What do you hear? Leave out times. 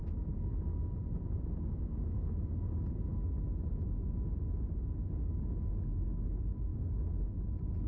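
Airbus A321neo turbofan engines spooling up to take-off thrust, heard from inside the cabin.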